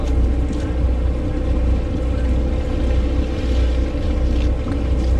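Sportfishing boat's engine idling at the dock: a steady low rumble with a faint, even hum above it.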